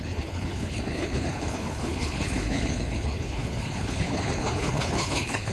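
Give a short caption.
Freight train of loaded intermodal well cars rolling past close by: a steady, loud rumble and rattle of steel wheels on the rails.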